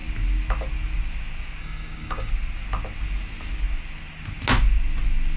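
Hard plastic card case being handled, with a few light clicks, then one sharp click about four and a half seconds in as it is set down on a display stand. A faint steady hum underneath.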